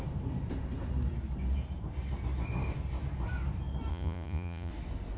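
A rail carriage running along the track, heard from inside: a steady low rumble of wheels on rails, with a few faint, brief high squeals.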